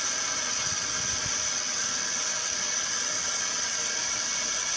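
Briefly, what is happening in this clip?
Modified backpack sprayer pump running steadily under pressure, its wand spraying into a plastic water bottle with a strong high hiss over the motor's steady hum.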